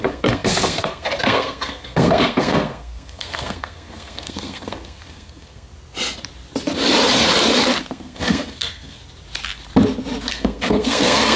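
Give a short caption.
Hands handling cardboard camera boxes and packaging: irregular rubbing, scraping and sliding, with sharp taps and knocks as the boxes are opened, moved and set down.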